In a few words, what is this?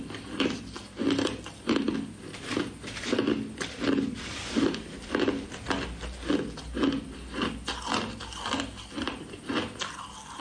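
ice chewing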